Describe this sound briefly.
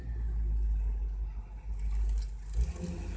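1978 Chevy K-10 pickup's engine and road rumble heard from inside the cab during a low-speed turn.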